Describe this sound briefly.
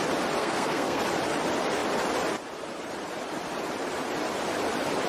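Floodwater rushing at full force out of a dam's spillway gates: a loud, steady rush with no pitch or rhythm.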